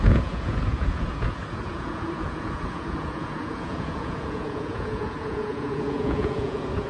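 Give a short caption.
Alstom NS-93 rubber-tyred metro train heard from inside the car while running: steady rolling noise.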